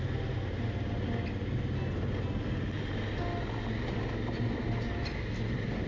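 Honda Africa Twin CRF1000L's parallel-twin engine running at a steady pace while the bike rides a gravel track, with wind and tyre noise over it.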